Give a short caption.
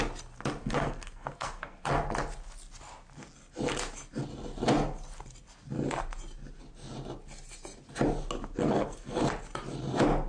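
A knife shaving and chopping a bar of dark chocolate on a cutting board: a long run of uneven scraping, crunching strokes as curls break off the bar.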